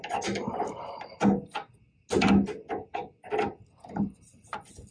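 Irregular clicks and metallic clinks of hand wrenches and brake-line retaining clips as a truck's front brake line fittings are worked loose and swapped.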